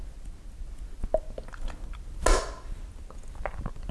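Small taps and clicks from handling a hard plastic makeup palette while applying makeup, with one sharp click that rings briefly about halfway through.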